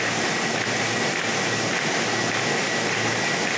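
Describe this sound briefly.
Buckle-plate paper folding machine running steadily, rollers and delivery belt carrying folded sheets.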